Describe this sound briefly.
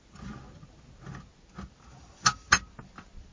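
Scattered plastic clicks, knocks and rattles of an aftermarket car stereo head unit being fitted into the dashboard slot.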